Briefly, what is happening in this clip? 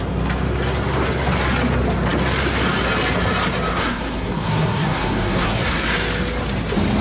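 Heavy excavators at demolition work: diesel engine running under load with knocks, crunches and scraping of broken concrete rubble.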